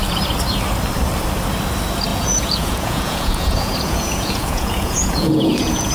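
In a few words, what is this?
bird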